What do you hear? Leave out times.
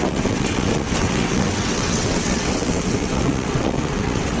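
A motorcycle taxi cab riding along a road, heard from inside its open-sided passenger compartment: the engine runs steadily under the road and wind noise, and wind buffets the microphone.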